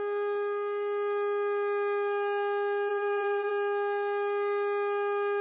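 A conch shell (shankh) blown in one long, steady note at an even volume, sounded at the close of the aarti.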